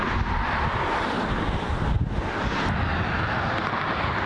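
Wind buffeting the microphone: a steady, loud rush with a low rumble underneath.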